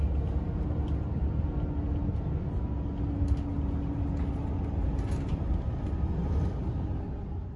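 Road noise inside a car moving at highway speed: a steady low rumble of tyres and engine, fading out in the last second.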